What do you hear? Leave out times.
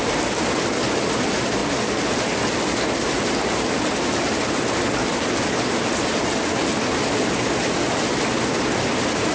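Heavy rain falling steadily: a dense, even hiss that holds at the same strength throughout.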